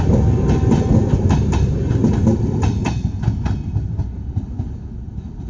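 Clickety-clack of LHB passenger coaches passing at speed, with a steady rumble and sharp wheel clicks over the rails. About three and a half seconds in, the last coach goes by and the sound fades as the train draws away.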